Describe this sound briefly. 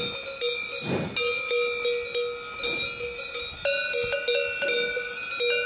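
A cow's large neck bell clanking irregularly as the cow moves its head and grazes, each clank renewing a ringing tone.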